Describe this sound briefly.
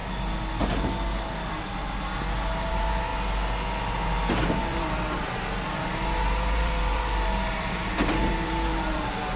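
Junjin truck-mounted concrete pump running: a steady low diesel rumble with a whine that rises and falls over and over.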